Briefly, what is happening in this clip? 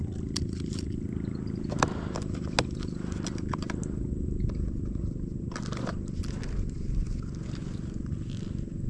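Steady low rumble with scattered sharp clicks and scrapes from a landing net and a lip-grip fish-holding tool being handled in a small boat.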